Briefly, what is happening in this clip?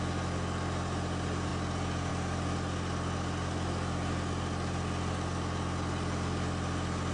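Miller 400D welder-generator's diesel engine running steadily under heavy electrical load, carrying a house's load of about 65 amps on one leg, well over its rated output.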